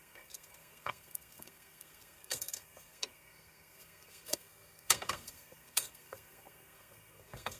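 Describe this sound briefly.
Scattered clicks, knocks and light clatter of small hard objects being handled.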